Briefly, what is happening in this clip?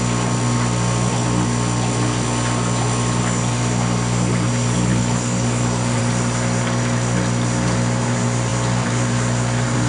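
Aquarium powerhead (AquaClear 201) humming steadily under a hiss of rushing water as it pumps water up through a LifeGuard FB-300 fluidized bed filter.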